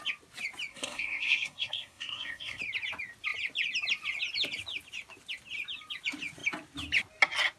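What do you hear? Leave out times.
A flock of young white broiler chickens cheeping, many short high chirps overlapping steadily.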